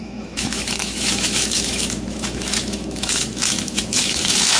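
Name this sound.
onion skin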